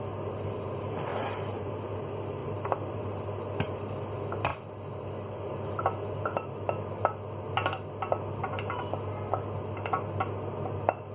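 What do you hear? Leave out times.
Wooden spoon knocking and scraping against a stainless steel saucepan as spaghetti is stirred and tipped into an enamel bowl: a run of sharp taps and clinks.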